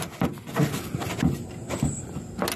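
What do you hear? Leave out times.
Irregular knocks, scrapes and squeaks of hands and tools working an old boat seat loose from its metal mounting.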